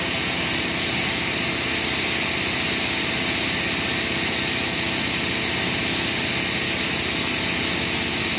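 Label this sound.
fire truck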